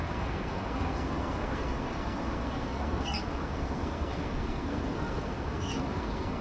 Mayor Franz-Georg
when you imagined
this place
over a hundred years ago
as the favourite walk
of the people
and the adornment
of the town
did you forehear
the noise of the cars
and the trains
even deep down
in the lake?
What are the swans
the geese and the ducks
dreaming about?
What were you doing
up there in the elm
and what did you hear
when you fell?
Can you hear me?